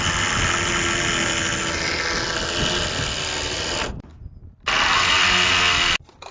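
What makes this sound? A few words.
power tool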